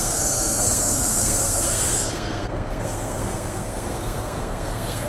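Steady drone of a Boeing 787-9 cabin in flight, with the hiss of breath being blown into an inflatable travel pillow's valve that stops about two seconds in.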